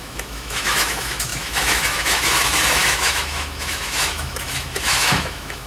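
A degu chewing and shifting about in a nest of shredded tissue paper: irregular soft rustles and crackles, busiest in the middle, with a sharper one near the end.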